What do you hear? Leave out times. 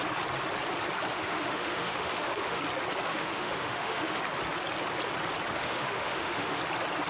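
Shallow stream water running over stones, heard close up as a steady, unbroken rush.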